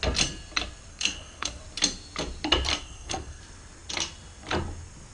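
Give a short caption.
Hydraulic bottle-jack shop press being pumped by its long handle.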